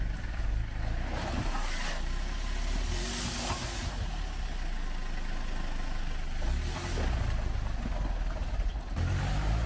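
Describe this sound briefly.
UAZ off-roader's engine revving up and down again and again while stuck in deep mud, its big tractor-tread tyres spinning and churning through mud and water.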